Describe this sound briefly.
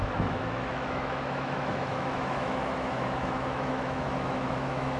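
Tunnel ventilation fan running with a steady drone and a constant hum, while a wheel loader's diesel engine works underneath, its pitch shifting up and down through the first two-thirds before it drops away.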